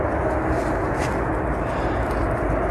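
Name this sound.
background noise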